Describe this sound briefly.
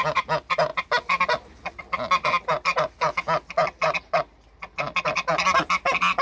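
Domestic geese honking.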